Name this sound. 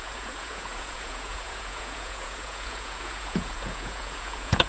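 canoe paddle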